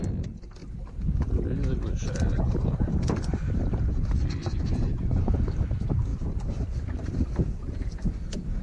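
Wind rumbling on the microphone, with scattered knocks and clatter as a plastic bucket lid is lifted and a white bass is put in among the others.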